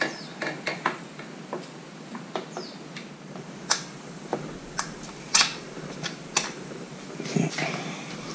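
Irregular clicks and light metallic knocks of a Fox Float X2 rear shock being fitted into a carbon downhill bike frame and its mounting bolt being pushed through with a hex wrench.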